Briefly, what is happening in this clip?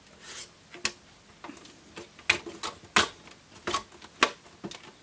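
Plastic end bumpers being pushed and snapped by hand onto a bench power supply's case: a string of irregular clicks and knocks.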